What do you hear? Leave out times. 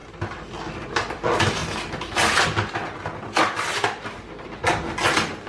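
Aluminium soda and beer cans clattering and clinking as they are pulled from cardboard cases and stacked on a refrigerator shelf. It comes as an irregular string of sharp knocks.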